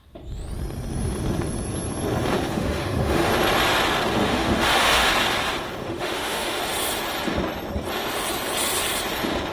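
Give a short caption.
Small handheld gas torch lit with a lighter.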